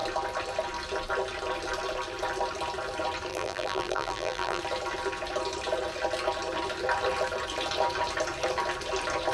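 Water pouring steadily from spouts into stone fountain basins, a continuous splashing with small drips and a steady ringing undertone.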